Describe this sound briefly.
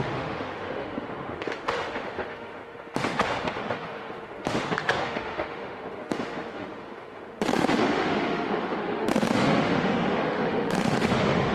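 Aerial firework shells bursting in quick succession: sharp reports and dense crackling.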